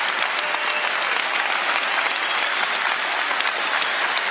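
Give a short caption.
Large arena crowd clapping and cheering steadily, with a few shouts and whistles standing out above the applause.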